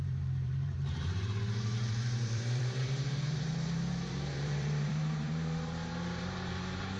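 Two cars launching off the drag-strip start line, a Ford Mustang and an SUV, engines idling and then accelerating hard about half a second in. The engine pitch climbs in steps as they shift up through the gears and pull away.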